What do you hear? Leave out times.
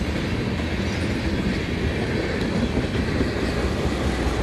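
Freight train's cars rolling past close by: a steady rumble of steel wheels on rail, with clicks and clacks as the wheels cross rail joints.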